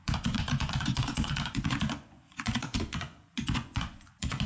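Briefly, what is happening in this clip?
Fast typing on a computer keyboard, the keys clattering in several quick runs broken by short pauses.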